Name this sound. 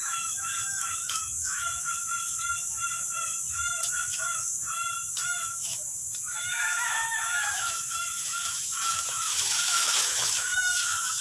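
bird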